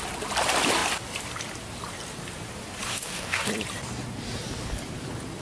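Shallow creek water splashing and sloshing around wading legs and a landing net holding a freshly caught steelhead, louder in the first second, over the steady run of the stream.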